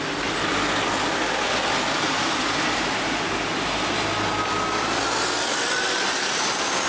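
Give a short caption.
Passenger coaches of the Argo Wilis train passing close by, their wheels rolling and clattering over the rail joints.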